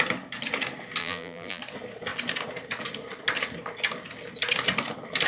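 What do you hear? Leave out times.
Sugar glider running in an enclosed plastic exercise wheel.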